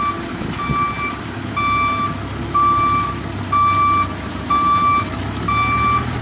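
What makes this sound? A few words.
steam locomotive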